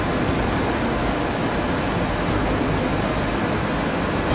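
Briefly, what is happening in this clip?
Steady, even hiss of background room noise, unchanging throughout.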